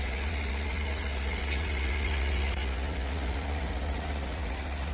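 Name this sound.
tractor engine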